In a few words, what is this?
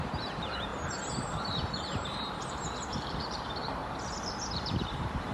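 bird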